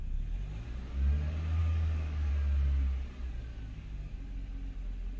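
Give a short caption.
Toyota Corolla 1.8 L four-cylinder (1ZZ-FE) engine idling rough with a low, uneven rumble; it is misfiring on all four cylinders.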